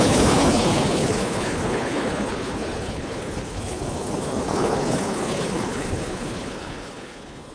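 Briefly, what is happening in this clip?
Ocean surf washing in.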